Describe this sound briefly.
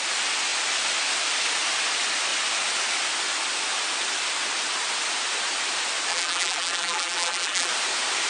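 Steady, even hiss of rushing water from a creek and its small weir.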